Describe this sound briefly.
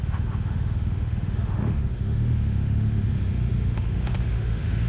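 Several motorcycles riding at low speed, their engines giving a steady low rumble.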